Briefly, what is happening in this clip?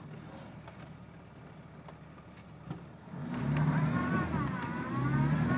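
Land Rover Defender 90's diesel engine heard from inside the cab.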